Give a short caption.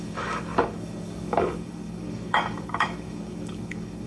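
A few light clinks and knocks of a glass measuring cup against dishes.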